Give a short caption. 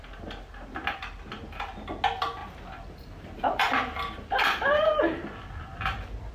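Puppies yipping and whining, with light clicks and clatter between the calls.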